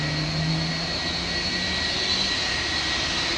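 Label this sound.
jet engine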